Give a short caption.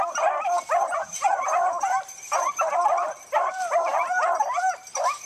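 A pack of beagles baying and yelping together without a pause, several voices overlapping. This is hounds giving tongue as they run a rabbit's scent trail.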